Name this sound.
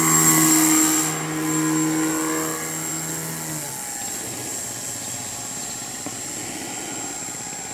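model airplane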